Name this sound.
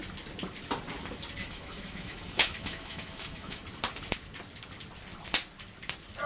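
rooster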